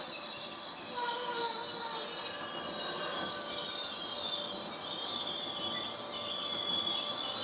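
Regional train's wheels and brakes squealing as it slows into the station: several high, shifting squealing tones over a steady rolling rumble.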